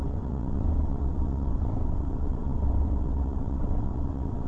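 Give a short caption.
Steady low rumble inside the cabin of a stationary car with its engine idling.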